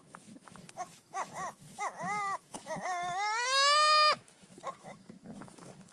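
Young goat bleating: a run of short, arching bleats, then one long bleat that rises in pitch and is the loudest, about three seconds in.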